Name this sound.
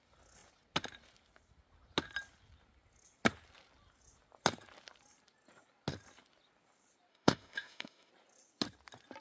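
chopping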